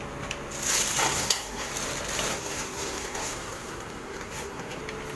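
Clattering, clicking and rustling of household items being handled, loudest from about a half to one seconds in, over the steady hum of a fan.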